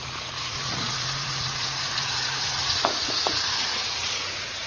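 Food sizzling in hot oil in a pan, a steady frying hiss, with two light knocks about three seconds in.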